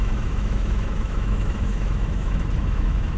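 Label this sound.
vehicle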